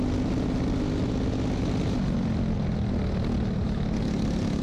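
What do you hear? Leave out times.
Briggs & Stratton LO206 single-cylinder four-stroke kart engine under full throttle, its pitch climbing slowly as the kart gathers speed.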